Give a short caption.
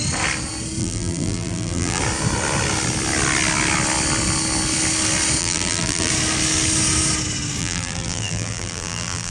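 Outrage Fusion 50 radio-controlled model helicopter flying: a steady high whine with rotor beat.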